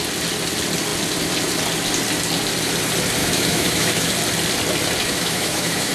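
Top-load washing machine filling, water spraying steadily from the inlet into its empty drum.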